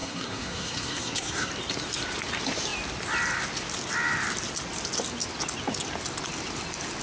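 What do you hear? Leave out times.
Birds calling outdoors.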